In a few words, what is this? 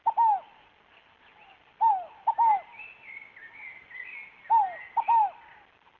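dove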